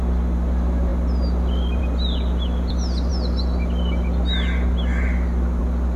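A steady low hum with a constant hiss throughout. In the middle, a few faint, short bird chirps sound in the background.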